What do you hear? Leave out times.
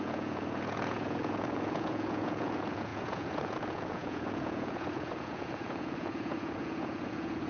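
Harley-Davidson V-twin motorcycle engine accelerating.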